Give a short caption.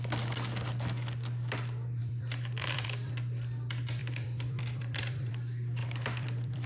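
Wooden Scrabble tiles clicking and clattering as they are handled, in irregular light clicks with a few short rustles, over a steady low electrical hum.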